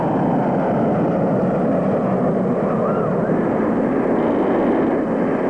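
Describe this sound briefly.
Steel roller coaster train rushing along its track close by: a loud, steady roar of wheels on rail.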